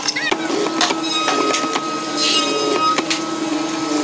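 Hollow-chisel mortiser running: a steady motor hum with several sharp knocks.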